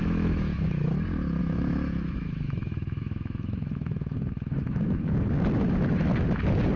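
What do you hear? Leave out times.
Dirt bike engine being ridden hard at high revs, its pitch rising and falling with throttle and gear changes.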